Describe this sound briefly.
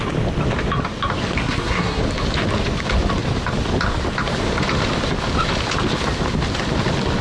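Strong wind buffeting the microphone over the rush of sea water along a sailing catamaran's hulls under way in choppy seas: a loud, gusting noise with frequent short knocks.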